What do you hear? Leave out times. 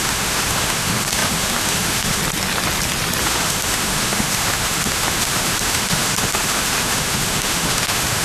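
Steady rain ambience mixed with a fireplace: an even hiss of rain over a low rumble, with scattered sharp pops and crackles throughout.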